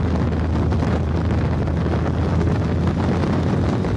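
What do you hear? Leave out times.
Heavy wind buffeting on a handlebar-mounted camera's microphone at motorway speed, over the steady drone of a Triumph Tiger 1050's three-cylinder engine cruising.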